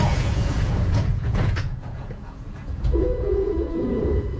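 Rubber-tyred Siemens VAL 208 light-rail car standing still with a low rumble and a few clicks and knocks. About three seconds in, a motor whine starts and begins to rise as the train pulls away.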